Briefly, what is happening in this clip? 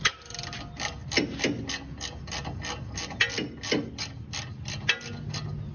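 Socket ratchet clicking in quick repeated runs as a 3/4-inch socket turns the upper ball joint nut.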